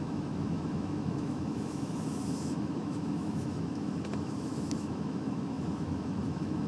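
Steady low rumble of a car's engine and tyres heard from inside the cabin while driving on a snow-packed road, with a brief hiss about one and a half seconds in and a couple of faint clicks.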